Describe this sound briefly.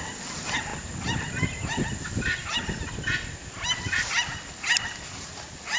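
A flock of helmeted guineafowl calling.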